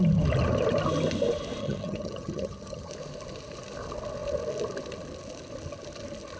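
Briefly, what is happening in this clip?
Scuba regulators exhausting divers' breath underwater during an out-of-gas air-sharing drill.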